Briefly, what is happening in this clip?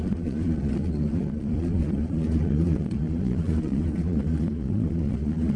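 Cabin noise of an Airbus A330 taxiing, heard from a window seat: a steady low rumble from the Rolls-Royce Trent 700 engines at taxi power, with no rise in thrust.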